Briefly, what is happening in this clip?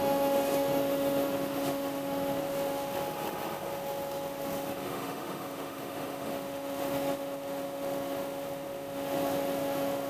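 Steady electric machinery hum in a machine shop: a few steady tones over a constant hiss.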